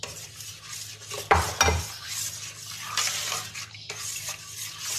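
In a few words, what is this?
spoon and pot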